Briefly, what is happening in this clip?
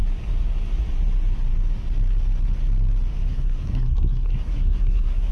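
Engine, tyre and wind noise heard inside the cabin of a BMW being driven at speed on a race track: a loud, steady low rumble with the engine note underneath.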